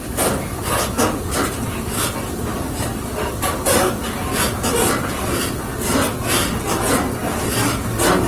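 Train running along the track, heard from inside the cab: a steady low rumble with irregular short scraping, knocking noises, one or two a second, starting about half a second in.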